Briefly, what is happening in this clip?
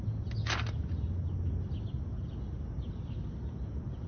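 Outdoor background of a steady low hum with faint bird chirps scattered throughout.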